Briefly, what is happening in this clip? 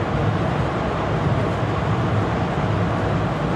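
A moving train's steady low rumble, with an even hiss above it.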